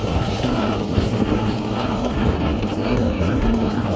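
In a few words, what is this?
dirt bike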